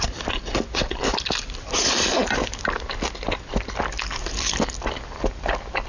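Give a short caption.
Close-miked eating sounds: steady chewing, biting and crunching.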